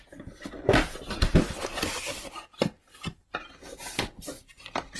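A cardboard box being opened by hand: two sharp knocks about a second in, a rasping scrape around two seconds in, then scattered clicks and rustles of cardboard as the lid flaps are lifted.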